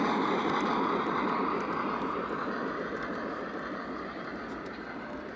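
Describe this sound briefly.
Model steam locomotive and its train of cars rolling past on the layout track.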